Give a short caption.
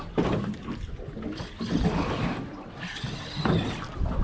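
Gusty wind buffeting the microphone, rising and falling unevenly, on an open boat at sea, with muffled voices underneath.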